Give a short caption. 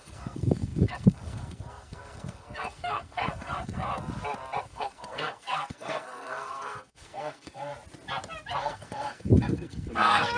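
Domestic geese honking and cackling in quick runs of short repeated calls, coming in three bouts.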